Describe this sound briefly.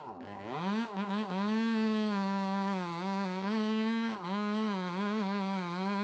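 Two-stroke chainsaw cutting through a tree limb at high revs, its engine note wavering as the chain bites into the wood.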